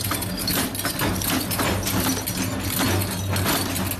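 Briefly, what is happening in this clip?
Cam-driven automatic machine forming metal bulb-holder shells, running steadily: a fast, continuous clatter of metal clicks and clinks over a low steady hum.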